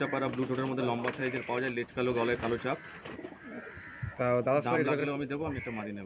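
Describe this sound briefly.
Domestic pigeons cooing, heard under people talking.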